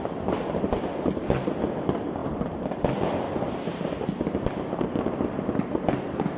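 Many fireworks and firecrackers going off at once: a dense, unbroken crackle of bangs with a few louder reports standing out, one of the strongest just past the middle.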